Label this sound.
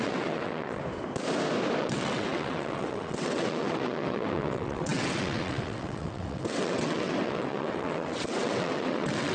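firework battery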